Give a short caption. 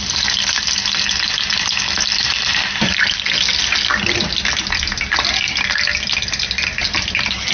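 Onion pieces sizzling and crackling in hot reused frying oil in a kadai.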